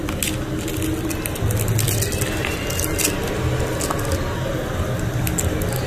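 Crisp deep-fried sabudana and raw-potato pakora being pulled apart by hand: a few faint crackles of the crunchy crust and soft squishes of the soft inside, over a steady low hum.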